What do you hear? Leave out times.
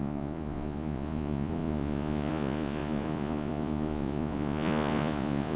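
Ocean surf.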